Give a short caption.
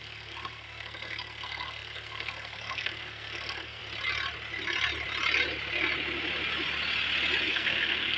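Sonalika DI 42 RX tractor's diesel engine running under load, pulling a Shaktiman rotavator that churns dry soil.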